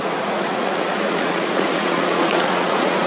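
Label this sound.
ambient noise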